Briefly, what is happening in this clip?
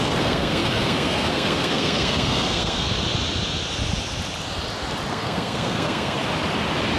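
Surf breaking and washing over a shingle beach.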